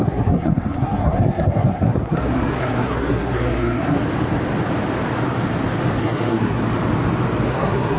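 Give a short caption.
Golf cart riding along with a steady whine over a constant rattle of knocks and bumps.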